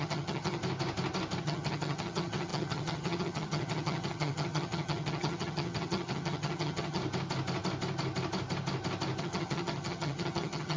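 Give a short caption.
CNY computerized embroidery machine stitching out a design at steady speed: a rapid, even clatter of needle strokes over the motor's hum. The machine runs smoothly on its test stitch-out after repair.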